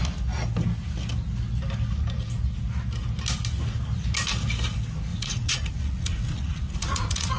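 Sharp clicks and light taps from a wire fan guard being handled and fitted over a PVC pipe, mostly in the second half, over a steady low hum.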